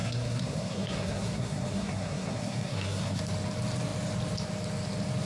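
Folded maida puris deep-frying in hot oil: a steady bubbling sizzle with scattered small pops.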